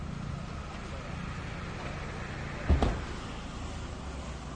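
Car engine idling with street traffic around it, and one loud thump about three seconds in.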